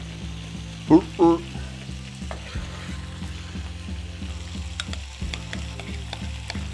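Chicken sizzling in hot oil in a cast-iron pan: a steady hiss with scattered sharp crackles of spattering fat. A short hummed vocal sound about half a second in.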